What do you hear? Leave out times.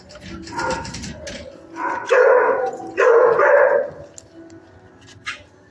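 Shelter dogs barking in kennels.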